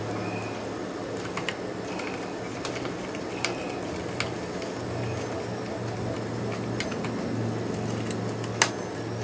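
Scattered light clicks and ticks of a screwdriver and small laptop parts being handled and screwed down during reassembly, with one sharper click about eight and a half seconds in, over a steady low hum.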